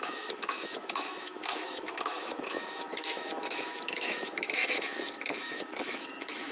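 Cordless drill-driver backing out the screws that hold a loudspeaker's horn and woofer, its motor whirring in many short, repeated bursts.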